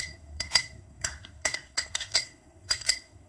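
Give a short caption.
Metal spoon scraping and knocking against a glass bowl and a steel bowl while thick curd is spooned out.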